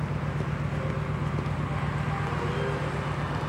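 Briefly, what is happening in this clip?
Steady city street traffic noise from passing cars.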